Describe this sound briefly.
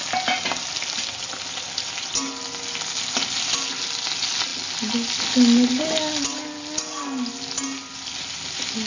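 Freshly added sliced onions sizzling in hot oil in a metal kadai, with a metal spatula scraping and clicking against the pan as they are stirred.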